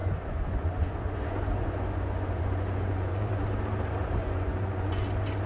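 Vintage Mistral 48-inch three-blade ceiling fan running at speed: a steady low motor hum with the whoosh of the blades and a faint steady tone above it. A couple of faint ticks about five seconds in.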